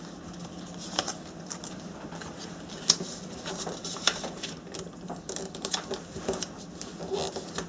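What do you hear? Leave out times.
Origami paper being folded by hand: irregular rustling and scraping as fingers press and run along the creases, with scattered sharp clicks of the paper against the wooden tabletop.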